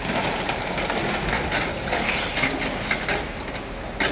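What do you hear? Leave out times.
Excavator working a pile of flood debris.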